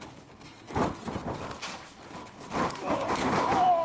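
A thud about a second in, a wrestler hitting the ring mat, followed by a few more knocks and shouting voices, with a long falling yell near the end.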